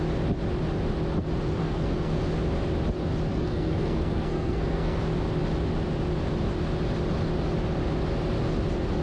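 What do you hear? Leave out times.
Mercury outboard motor running at a steady cruising speed, a constant drone, with wind on the microphone and water rushing past the hull.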